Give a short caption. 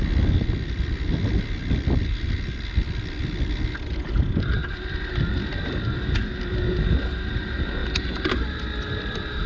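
Riding a bicycle.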